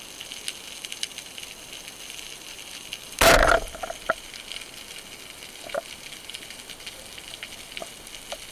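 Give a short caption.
Roller-head speargun (Omer HF 100 with inverter rubbers) firing underwater.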